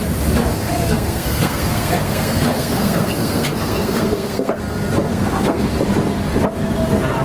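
NSW C38 class 4-6-2 steam locomotive 3801 rolling slowly past at close range: a steady hiss of steam over the clank and knock of its running gear and wheels on the rails.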